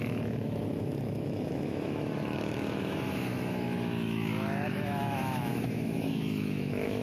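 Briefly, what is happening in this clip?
Yamaha MX motorcycle's single-cylinder four-stroke engine running under way at cruising speed, its pitch slowly rising and falling with the throttle, over steady wind and road noise.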